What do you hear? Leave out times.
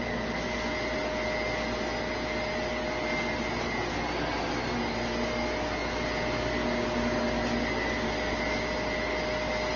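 Shark Navigator upright vacuum running steadily while pushed back and forth over a shag rug.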